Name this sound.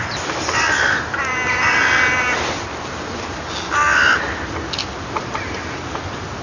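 crow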